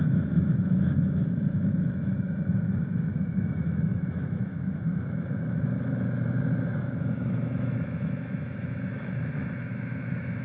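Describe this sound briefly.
Honda Africa Twin motorcycle's parallel-twin engine running steadily under way, mixed with a rushing noise at the microphone.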